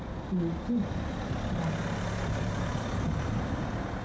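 A car driving past close by: a steady rush of engine and tyre noise on the street. There are two short voice sounds about half a second in.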